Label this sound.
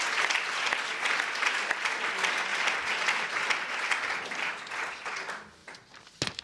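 applause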